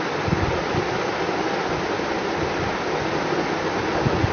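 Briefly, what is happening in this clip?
Steady, even background hiss.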